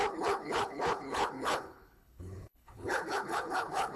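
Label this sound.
dog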